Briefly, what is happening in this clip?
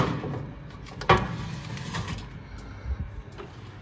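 Oven door opened and a metal baking tray slid into the hot oven, with several knocks and clatters.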